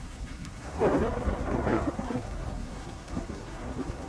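Steady rain falling, with a roll of thunder that swells about a second in and fades over the next second or so.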